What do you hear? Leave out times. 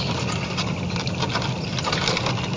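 Whitetail deer eating feed from a pan feeder close to the microphone: irregular crunching chews and small clicks and taps of muzzles against the pan.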